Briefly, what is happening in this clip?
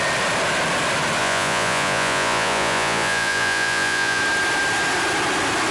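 F-35B Lightning II hovering in vertical-landing mode, its F135 jet engine and shaft-driven lift fan running with a loud, steady noise and a faint high whine.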